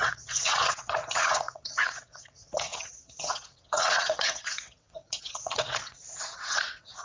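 Bare hands mixing and squeezing fish heads with ground spices in a stainless steel bowl, in short irregular bursts of rubbing and squeezing.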